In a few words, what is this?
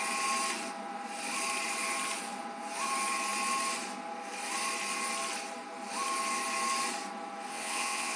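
printer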